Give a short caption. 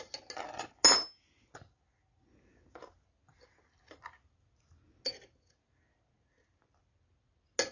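A metal spoon scraping and clinking against a small stainless steel bowl as a toddler scoops food.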